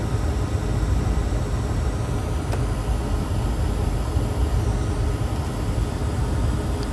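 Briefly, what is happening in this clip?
Hot air rework station blowing steadily: an even rush of air with a low rumble underneath.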